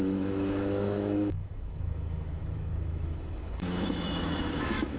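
Kawasaki Z900's inline-four engine running at a steady engine speed while riding, with no revving. Between about one and a half and four seconds in the sound turns duller, then the engine note returns.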